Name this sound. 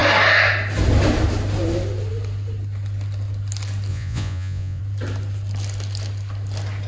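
parrot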